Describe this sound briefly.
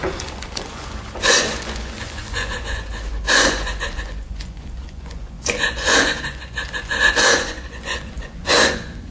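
A few knocks.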